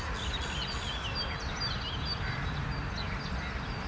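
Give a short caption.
Outdoor ambience of many birds calling in short, scattered chirps and calls over a steady low rumble.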